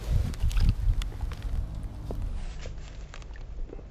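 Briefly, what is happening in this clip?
Knocks and rustling from handling close to the microphone as a bass is lowered to the water.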